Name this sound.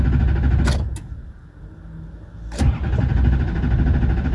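diesel engine starter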